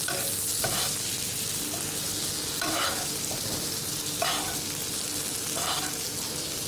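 Beef tenderloin steaks sizzling steadily in hot butter in a tilted nonstick frying pan, as the butter is basted over the meat with a metal spoon that scrapes and taps the pan a few times.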